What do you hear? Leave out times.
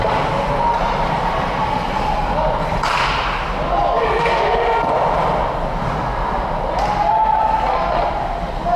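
Sounds of an ice hockey game: voices calling out across the rink, with sharp knocks of sticks and puck on the ice and boards.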